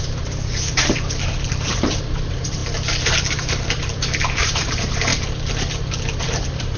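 Foil wrapper of a Bowman baseball card pack crinkling and tearing as it is opened, then the cards being handled, with a few sharp snaps along the way.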